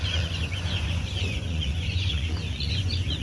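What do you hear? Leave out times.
Dense chorus of high, rapid peeping from a shed full of two-day-old broiler chicks, many calls overlapping without pause.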